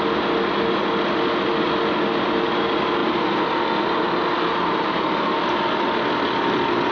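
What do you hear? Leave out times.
Lucas horizontal boring mill running under spindle feed, a 1-inch end mill cutting into thick steel plate: a steady machine drone with several constant tones.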